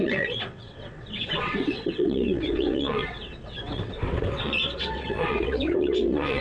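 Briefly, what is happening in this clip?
Domestic pigeons cooing over and over in low rising-and-falling calls while they feed, mixed with quick pecking clicks as they pick up corn.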